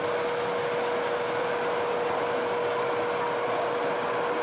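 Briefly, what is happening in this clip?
Light rail car running at steady speed, heard from inside the passenger car: an even running noise with a steady hum that holds one pitch.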